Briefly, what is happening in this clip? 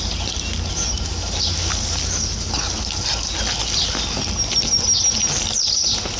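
A litter of nine-week-old Newfoundland puppies feeding together on a piece of raw beef tripe: wet chewing, gnawing and tearing with many small clicks. A few short high squeaks stand out.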